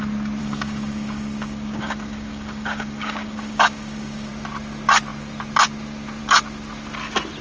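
Short sharp clicks and taps as small items are handled at a camp table, a scatter of light ones and three loud ones about two thirds of a second apart just after the middle, over a steady low hum.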